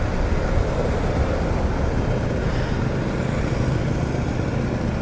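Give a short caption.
BMW GS motorcycle being ridden in street traffic: a steady mix of engine, road and wind noise that eases slightly.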